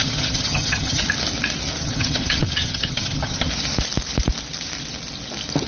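Minced garlic sizzling in hot cooking oil in a wok. A wooden spatula stirs it, tapping and scraping against the pan a few times midway.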